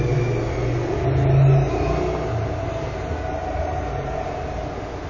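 A low, steady mechanical rumble with a hum, swelling briefly to its loudest about one and a half seconds in.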